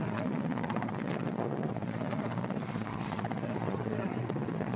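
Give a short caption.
Helicopter rotors and turbine engines running close by: a loud, steady drone with a fine, fast chop. Faint voices come through underneath.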